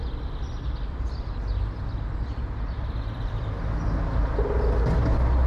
all the mornings of the ... - apr 4 2013 thu